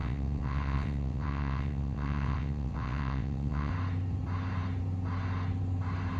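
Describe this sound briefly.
CAT M318D wheeled excavator's diesel engine running steadily while its hydraulic high-rise cab lowers.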